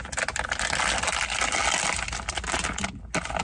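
A plastic blind bag being torn open and crinkled by hand: a dense run of small crackles that breaks off about two and a half seconds in.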